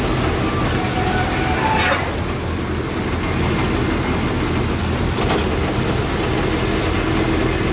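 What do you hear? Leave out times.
A heavy vehicle's engine running steadily while driving, heard from inside the cab.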